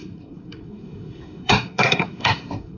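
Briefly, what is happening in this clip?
Kitchen handling sounds from dishes and utensils.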